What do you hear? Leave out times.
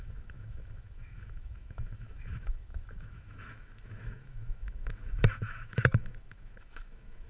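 Snowboard sliding over snow, with wind rumbling on the camera microphone and several sharp knocks.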